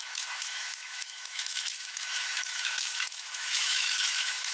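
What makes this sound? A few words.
hoe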